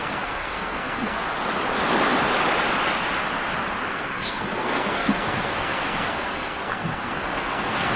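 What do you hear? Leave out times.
Small sea waves breaking and washing over a bank of stranded seaweed at the shoreline.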